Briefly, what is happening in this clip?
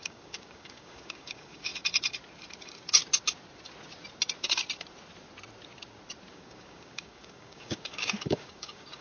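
Small metal hardware and hand tools clicking and clinking as nuts, screws and wire leads are fitted to a radio terminal strip.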